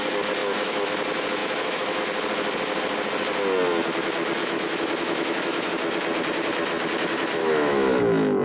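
Suzuki Raider 150 Fi's single-cylinder engine revving, its exhaust crackling with loud, rapid-fire backfire pops, with flame at the exhaust tip. The engine note drops about three seconds in and glides down again near the end as the popping dies away.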